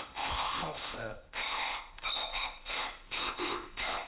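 Compressed-air blow gun hissing in short repeated blasts, coming quicker toward the end, as it clears aluminium chips out of the bolt holes in an engine block deck.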